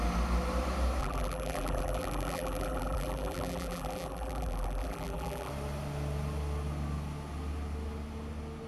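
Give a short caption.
A London Midland Class 350 electric multiple unit passing close by, a steady rush of wheel and running noise. After a sudden break, a London Midland Turbostar diesel multiple unit approaches with a deep steady engine drone.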